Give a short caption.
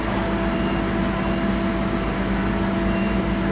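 Parked fire engine running at a fire scene, a steady low drone with held tones from its diesel engine and pump.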